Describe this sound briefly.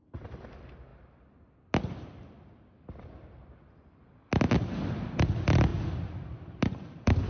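Aerial firework shells bursting.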